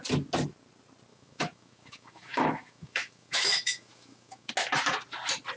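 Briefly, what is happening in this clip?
Irregular rustles, scrapes and light knocks as a stiff molded Worbla thermoplastic mask piece and a marker are handled and marked on a craft table.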